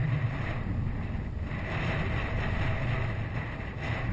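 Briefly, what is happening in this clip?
Toyota Tacoma pickup driving down a rocky dirt trail: a low engine rumble under the crunch and rattle of tyres over gravel and stones, with wind buffeting the microphone.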